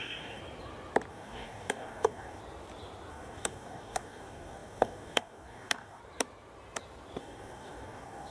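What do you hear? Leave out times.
Female black woodpecker chiselling at pine roots with its bill while foraging for bark beetles: single sharp knocks at irregular intervals, not a drumming roll.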